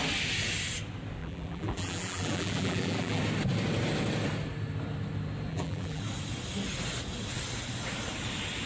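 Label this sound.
air hose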